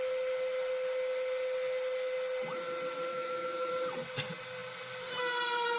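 Russian-made rotary tool, serving as the spindle of a homemade CNC router with a two-flute cylindrical bit, running with a steady whine. A second, higher tone joins for about a second and a half partway through, a click follows, and near the end the tone changes and grows a little louder as the machine starts its first trial run.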